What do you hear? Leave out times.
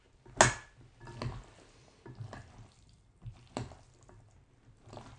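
Cutlery clinking and knocking against dishware in scattered separate strikes, about a dozen in all.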